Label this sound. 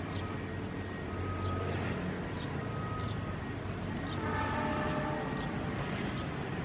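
locomotive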